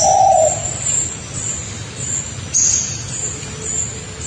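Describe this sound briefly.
Forest bird calls.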